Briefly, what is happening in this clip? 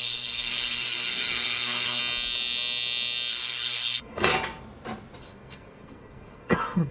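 TIG welder arc buzzing steadily with a loud, high, many-toned buzz.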